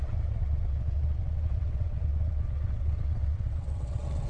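Harley-Davidson V-twin motorcycle engine running steadily while being ridden, a low continuous rumble.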